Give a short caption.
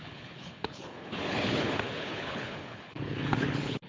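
Steady rushing noise that jumps in level several times, with a few sharp slaps of kicks landing on a hand-held kick paddle.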